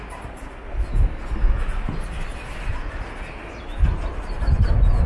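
Outdoor ambience: a steady rushing hiss with low rumbling gusts on the microphone that grow stronger about two-thirds of the way in, and a few faint high bird chirps.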